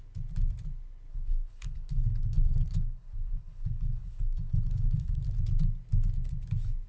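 Typing on a computer keyboard: a quick, irregular run of keystroke clicks.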